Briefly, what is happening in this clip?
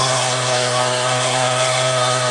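Old Stihl 031 AV two-stroke chainsaw cutting through seasoned oak in three long cuts, its engine held at a steady pitch under load in the wood.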